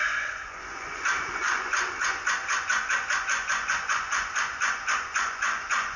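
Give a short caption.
Recorded diesel engine sound from a model locomotive's sound decoder, played through its small built-in loudspeaker.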